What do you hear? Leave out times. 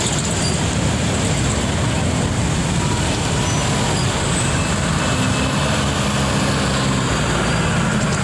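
Engines of classic cars driving slowly past one after another, a steady mix of engine noise that swells as each car goes by.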